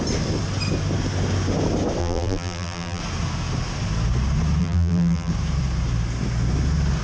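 Mercedes-Benz 1214 truck's diesel engine running as the truck pulls away, a steady low rumble that grows louder about halfway through, with wind on the microphone.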